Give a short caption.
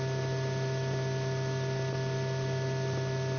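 Steady electrical hum made of several fixed tones, with a few faint clicks.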